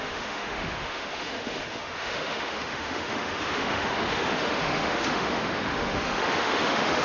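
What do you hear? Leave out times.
Sea surf washing in and out over a rocky shore ledge.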